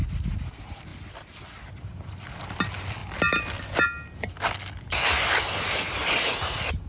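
A shop towel rubbing on a new cast-iron brake rotor, with plastic bag rustling. Two short metallic clinks with a brief ring as the rotor is handled about three seconds in, then a loud hiss of aerosol brake cleaner sprayed for about two seconds to strip the rotor's protective oil.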